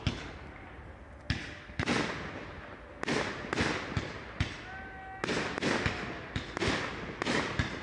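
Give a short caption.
Fireworks display.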